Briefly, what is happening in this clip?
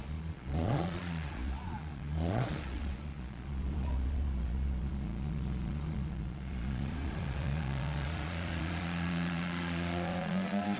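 BMW S54 inline-six in an E30 race car running on a chassis dyno.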